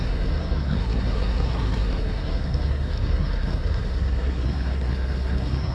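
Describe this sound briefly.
Motorcycle engine pulling away under acceleration.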